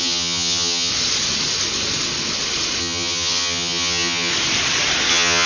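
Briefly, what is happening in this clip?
N-gauge model trains running on the track.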